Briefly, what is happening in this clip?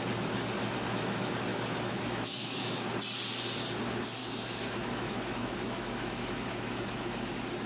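Dispenser-napkin folding machine running with a steady hum.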